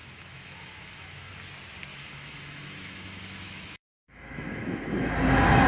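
A faint steady engine hum, then, after a brief break, a twin-section diesel locomotive approaching along the track, its engines and rolling wheels growing quickly louder.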